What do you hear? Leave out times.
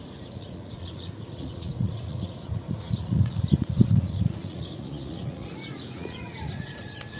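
Outdoor rural ambience of birds chirping over and over, with a few gliding calls and several low thumps scattered through.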